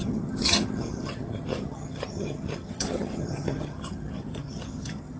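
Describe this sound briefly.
A person eating, chewing close to the microphone with wet mouth clicks throughout.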